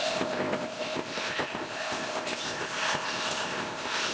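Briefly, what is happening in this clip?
Airbus A330-343's Rolls-Royce Trent 700 turbofans running at taxi power: a steady whine on one held tone over a broad rushing noise.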